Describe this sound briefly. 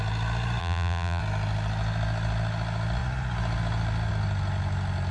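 Diesel engine of a small crawler bulldozer running steadily while pushing soil.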